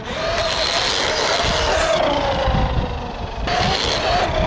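Traxxas Maxx RC monster truck driving on the street: the electric motor whines, its pitch wavering with the throttle, over the hiss of its Sledgehammer tires on the pavement. It gets louder about half a second in, eases off around the middle and swells again near the end.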